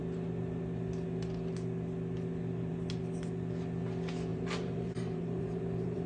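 A steady low hum, with a few faint light taps and a brief scrape from topping and coating chocolate-covered pretzel rods by hand.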